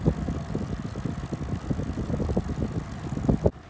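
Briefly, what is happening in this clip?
Riding noise of a loaded bicycle rolling along a rough lane: a steady low rumble with many small crackles from the tyres on the grit.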